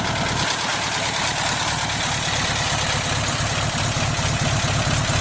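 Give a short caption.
The air-cooled flat-four engine of a Volkswagen Type 2 bus idling steadily, heard close up at the open rear engine lid.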